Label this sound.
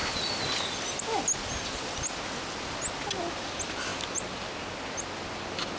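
tamarin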